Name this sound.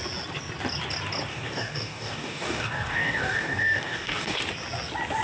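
rooster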